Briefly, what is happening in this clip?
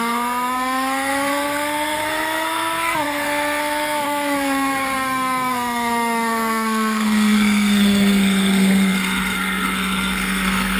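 Honda 1000 cc inline-four sport bike engine heard from the rider's seat at racing speed, with constant wind rush.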